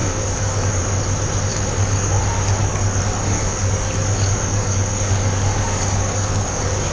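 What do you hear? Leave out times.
Steady electrical hum and hiss from a live webcam's audio feed, with faint short chirps scattered through it.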